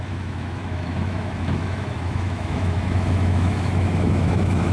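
Steady low rumble of road traffic, slowly growing louder.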